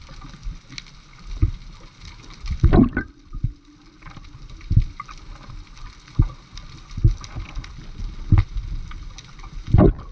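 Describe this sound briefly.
Water sounds around the microphone.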